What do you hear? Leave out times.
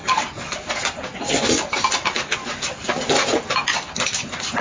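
Chopsticks tapping and clinking against a small glass bowl and plates as sauce is stirred and pancake wrappers are filled, in many irregular light clicks.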